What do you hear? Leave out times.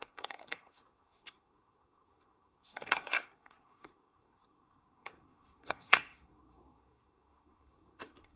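Small plastic toy pieces being handled: irregular clicks and taps with light rustling, and a few sharper clacks as pieces are set down or snapped together.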